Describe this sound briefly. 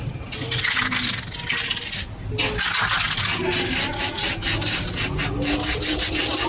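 Aerosol spray-paint can hissing in repeated strokes, broken by many short pauses, as paint goes onto the bare steel of a sanded cabinet.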